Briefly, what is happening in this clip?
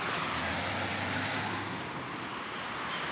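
Road vehicle noise from the street.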